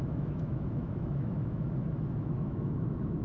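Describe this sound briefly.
Steady rumble of a jet airliner's cabin in flight, engine and airflow noise.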